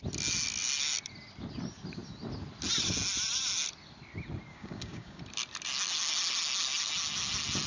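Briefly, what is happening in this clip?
Fly reel's click-and-pawl drag clicking rapidly as a hooked trout pulls line off.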